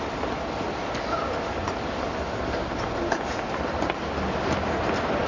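Steady running noise of a moving vehicle: a low rumble with scattered clicks and rattles over it.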